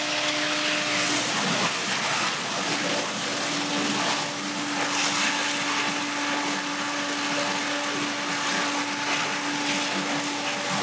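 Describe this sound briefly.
Billy Goat Hurricane X3000 stand-on leaf blower running at work, its Vanguard V-Twin engine and fan giving a steady whine over a rush of air.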